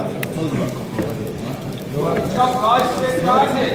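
Voices calling out from the crowd and the corners in a boxing hall, louder in the second half, with a few knocks of boxers' feet on the ring canvas as the bout gets under way.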